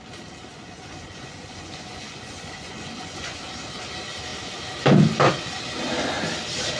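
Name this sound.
knock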